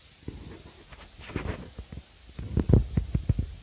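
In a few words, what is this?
microphone wind noise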